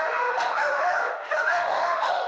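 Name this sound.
dogs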